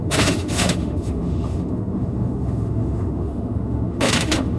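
A few brief rustling noises, two near the start and a louder one about four seconds in, over a steady low hum inside a car, while a sandwich is being eaten.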